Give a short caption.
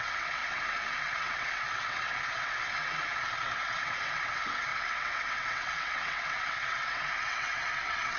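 Oxy-propane torch flame burning with a steady hiss while it heats a cracked speedometer gear for silver soldering.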